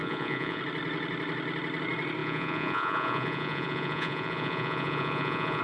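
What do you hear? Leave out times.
Class 70 diesel locomotive engine sound, the GE PowerHaul V16, played by a Coastal DCC sound decoder through the small EM1 speaker in a Bachmann model, idling steadily while the model stands still.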